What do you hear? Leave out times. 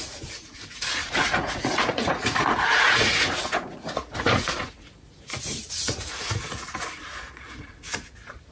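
Plastic bubble wrap crinkling and rustling in irregular bouts, with a few sharp crackles, as it is handled and wrapped around a ceramic mug, along with the rustle of a paper sheet being handled.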